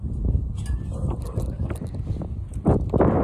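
Wind buffeting a phone microphone as a steady low rumble, with a louder burst of rumbling noise starting about three seconds in.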